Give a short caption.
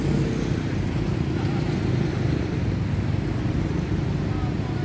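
Motor traffic on a street, a steady low engine rumble.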